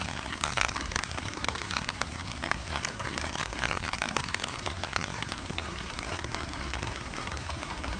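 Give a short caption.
Heavy rain falling on a wet street and sidewalk: a steady hiss dense with sharp ticks of close drops.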